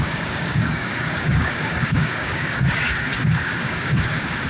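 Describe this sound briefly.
Rain and running floodwater heard from inside a car as a steady hiss.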